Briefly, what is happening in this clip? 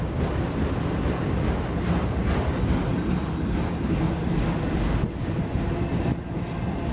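Autorack freight train rolling by close at hand: a steady, loud noise of steel wheels on the rails.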